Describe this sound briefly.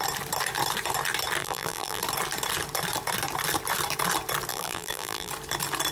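Hand whisk beating egg and sugar in a glass bowl.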